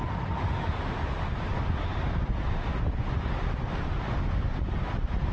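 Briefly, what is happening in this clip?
Heavy wind noise buffeting the microphone of a camera on a moving road bike, a loud, unsteady rush that rises and falls.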